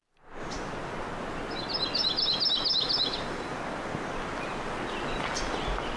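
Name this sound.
bird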